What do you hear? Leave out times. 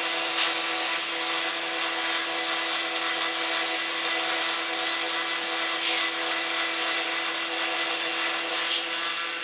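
Small milling machine climb milling with a quarter-inch four-flute carbide end mill, spindle at roughly 1,200 to 1,500 rpm, the table fed by hand. A steady motor whine runs under the cutting noise, which swells and eases as the cut loads up.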